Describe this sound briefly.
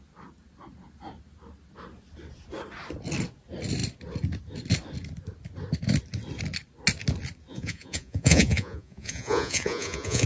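Light scattered scrapes, rustles and clicks of plastic toy animals and a handheld phone being moved over a shag carpet.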